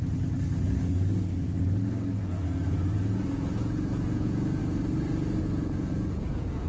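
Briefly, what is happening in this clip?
Can-Am ATV engine running throughout as the machine rides off, its pitch rising and falling with the throttle.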